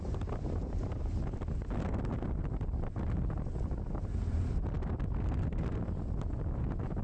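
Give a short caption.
Heavy wind buffeting the microphone of a moving vehicle, over a steady low road rumble.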